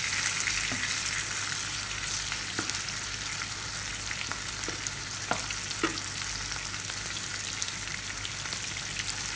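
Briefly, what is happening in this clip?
Tuyo (dried salted fish) and garlic cloves frying in oil in a nonstick pan.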